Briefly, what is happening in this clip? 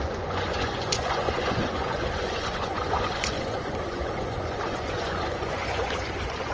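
Shallow river running and trickling over rocks, with small splashes from hands moving through the water.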